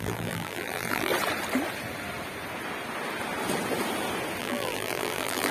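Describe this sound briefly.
Shallow sea water washing and sloshing in small waves around the wader, an even wash with a few slightly louder splashes.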